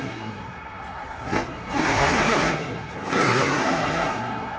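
Monster truck's supercharged V8 revving in repeated bursts, each one rising sharply in pitch. Near the end the engine winds down with a slowly falling tone.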